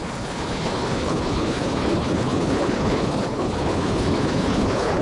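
Rough sea surf breaking and foamy water washing up the sand, a loud steady rush that builds slightly over the first few seconds.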